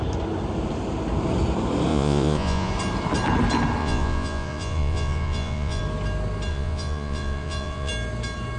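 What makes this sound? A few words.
crossing bell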